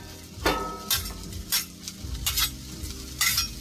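Onions sizzling on a stainless-steel electric flat top griddle, frying to season the new cooking plate, while a metal utensil scrapes and taps the plate with about half a dozen sharp clicks.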